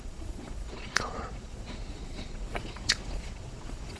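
Close-miked chewing and mouth sounds of a man eating cabbage roll casserole, with two sharp clicks, about a second in and about three seconds in.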